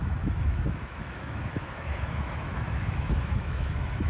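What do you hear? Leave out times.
Boeing 737 airliner's jet engines on final approach, the noise growing steadily louder as the aircraft comes in low and passes, with a swooping whoosh at its loudest.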